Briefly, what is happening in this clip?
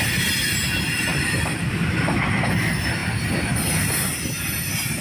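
Container freight train wagons rolling past close by: a steady rumble of steel wheels on the rails, with clacks over the rail joints and high-pitched wheel squeal.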